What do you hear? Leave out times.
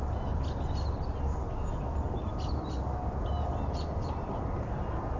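Birds calling in the background with short high chirps scattered throughout, over a steady low rumble.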